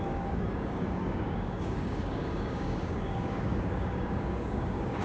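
Steady low rumble of harbour ambience, with engine noise from ships on the water and a brief swell in level near the end.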